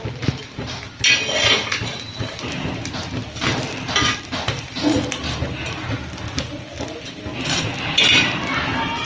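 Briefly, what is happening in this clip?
Metal spatula scraping and clacking against a flat griddle as bread slices and a fried egg are flipped and moved, with a few sharp knocks.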